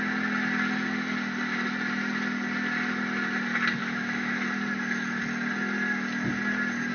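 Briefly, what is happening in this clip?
Engines of an ATV and a snowmobile running under way, heard from the following ATV.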